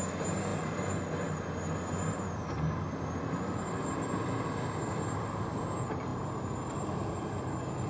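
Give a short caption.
Heavy diesel engines of a Komatsu PC1250 and a Caterpillar 385 hydraulic excavator running steadily under load as they dig and load haul trucks. A thin high whine wavers above the engine noise.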